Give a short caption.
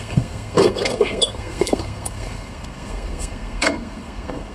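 Steel wrench clinking and knocking against the rusty rear brake caliper carrier as it is fitted to the 21 mm carrier bolt.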